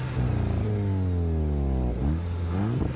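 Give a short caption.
Engine revving in repeated throttle blips: the pitch climbs quickly and sinks back slowly, several times over, above a steady low running note.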